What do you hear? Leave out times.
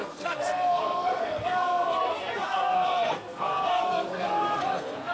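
Several people shouting and chattering at once during rugby play.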